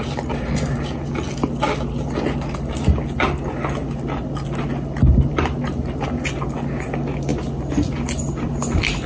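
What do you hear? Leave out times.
People chewing and biting into crispy double-fried hand-cut fries and cheeseburgers close to the microphone: scattered crunches and mouth clicks over a low steady hum.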